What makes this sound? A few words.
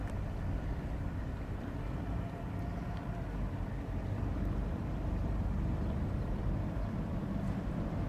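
boat engine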